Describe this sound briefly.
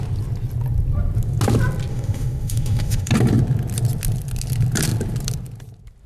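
Split firewood logs knocking against each other and against a tandoor as they are fed into it.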